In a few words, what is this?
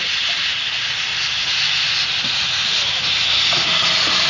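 steam train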